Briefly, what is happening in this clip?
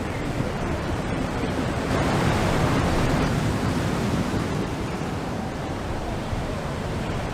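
Ocean surf breaking.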